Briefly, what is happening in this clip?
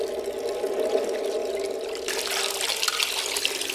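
Water running from a tap and splashing.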